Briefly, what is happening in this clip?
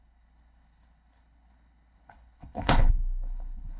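A short click as a battery pack is set down in a felt-lined tray.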